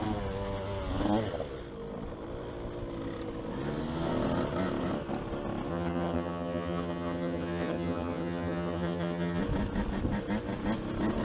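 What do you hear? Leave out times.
2006 KTM 105 SX two-stroke single-cylinder engine being ridden hard, revving up and dropping back again and again as it goes through the gears.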